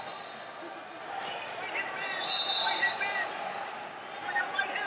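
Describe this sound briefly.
Busy wrestling hall: shrill referee whistle blasts again and again.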